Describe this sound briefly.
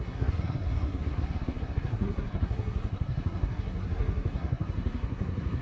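Honda CB300R's single-cylinder engine running steadily while riding, under an even rush of wind and road noise.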